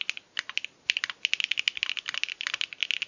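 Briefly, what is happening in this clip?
Continuous typing on a QK75N mechanical keyboard with stock HMX Pearl switches on an aluminium plate, no foam, and PBT cherry-profile keycaps: a dense, fast run of keystrokes broken by a few short pauses.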